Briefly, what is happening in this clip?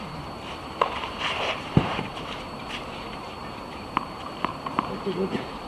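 Tennis ball struck by rackets in a doubles rally on clay.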